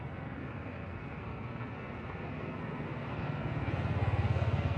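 A motor vehicle's engine running close by, steady at first and growing louder over the last couple of seconds.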